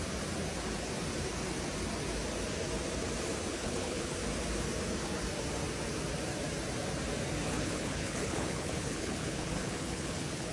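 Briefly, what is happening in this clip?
Steady rushing of a small waterfall pouring into a rock pool, an even hiss-and-rumble of falling water that holds constant throughout.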